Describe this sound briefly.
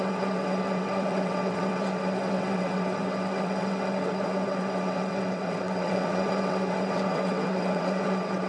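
Steady jet airliner engine and cabin noise heard from inside the passenger cabin: a constant low drone with thin high whining tones over a rushing hiss, holding level throughout.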